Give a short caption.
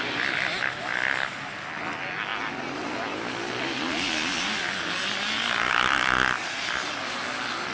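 Several enduro dirt-bike engines revving as riders climb a hillside track, the buzz swelling and fading as each bike passes in turn.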